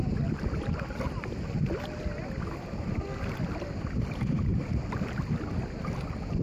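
Legs wading through shallow seawater, sloshing and splashing in irregular surges with each stride, with wind buffeting the microphone.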